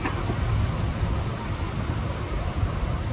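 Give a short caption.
Strong storm wind gusting across a phone microphone: a heavy low rumble of buffeting with a hiss of wind above it, rising and falling in gusts.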